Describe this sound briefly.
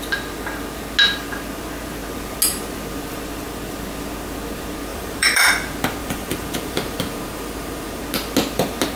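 A wooden spoon clinks and scrapes against a glass jar and a small glass bowl as pesto is scooped out and stirred into oil. There are scattered sharp knocks.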